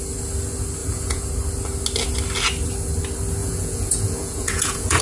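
Light clicks and taps of eggshell halves being handled while egg yolks are separated from the whites over stainless-steel bowls. A few faint clicks come first, then a quick cluster of louder clicks about four and a half seconds in.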